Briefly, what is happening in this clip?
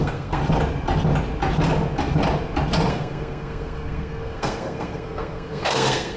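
Stainless-steel paddle mixer with sundae filling of noodles and vegetables.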